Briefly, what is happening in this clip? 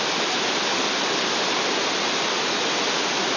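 Waterfall pouring over a rock face: a steady, loud rush of white water.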